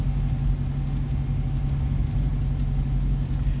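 Steady low rumble of a car in motion, engine and road noise heard from inside the cabin.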